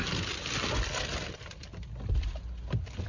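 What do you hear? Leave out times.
Protective plastic film being peeled and crinkled off a new car's interior door trim, with several sharp knocks as hands hit the trim panels.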